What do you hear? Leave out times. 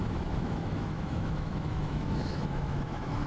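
Triumph Trident 660's three-cylinder engine under way, its pitch climbing and dropping back several times as it pulls through the gears.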